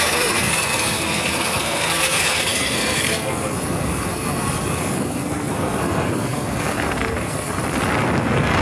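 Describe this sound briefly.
Bajaj Platina motorcycle running along the road with three riders aboard, its engine and road noise mixed with wind on the phone's microphone.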